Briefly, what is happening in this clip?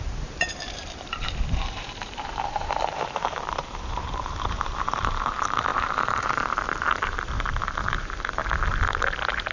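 Chai poured from a camping kettle into a steel mug, the pouring note rising steadily in pitch as the mug fills. A short ringing tone comes just before the pour begins.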